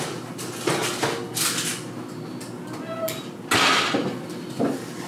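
A metal baking sheet lined with parchment is pulled off an oven's wire rack: rustling and scraping, with one loud scrape of the tray sliding out about three and a half seconds in, then the oven door closing with a thump near the end.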